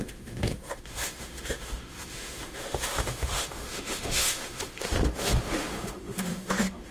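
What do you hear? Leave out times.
Cardboard scraping and rubbing, with a few sharp knocks, as a case of trading-card hobby boxes is opened and the boxes are pulled out by hand.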